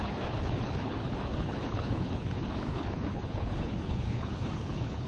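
Wind buffeting the microphone over waves breaking on the beach: a steady rushing noise with a heavy low rumble.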